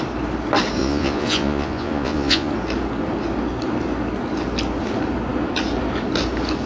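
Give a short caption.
Close-up eating sounds: biting and chewing food eaten by hand.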